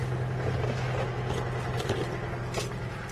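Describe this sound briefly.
VAZ-2101 Zhiguli four-cylinder petrol engine idling with the choke still pulled, heard inside the cabin, with knocks and rustling as someone climbs out.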